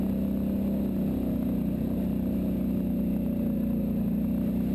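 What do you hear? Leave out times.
ATV engine running at a steady cruising speed on a gravel trail, an even drone that holds without pause.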